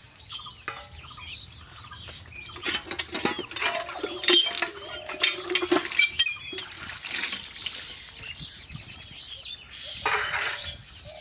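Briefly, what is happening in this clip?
Stainless-steel plates and bowls clinking and scraping as they are rinsed under a cast-iron hand pump, with water splashing onto stones.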